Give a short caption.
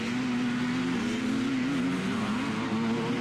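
Motocross motorcycles racing: engines revving up and down over and over as the riders accelerate, shift and back off, loud and continuous.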